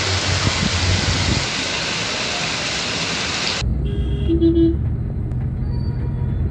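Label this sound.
rain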